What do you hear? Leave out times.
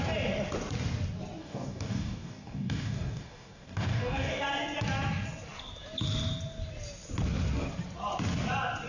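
A basketball bouncing on a hard indoor gym court during a game, with players' and spectators' voices throughout.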